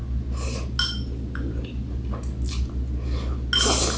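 A person eating ramyeon noodles with chopsticks: faint chewing and slurping, a light clink of chopsticks on the bowl about a second in, and a louder half-second slurp near the end.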